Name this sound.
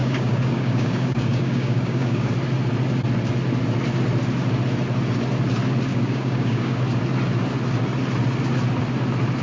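grape harvester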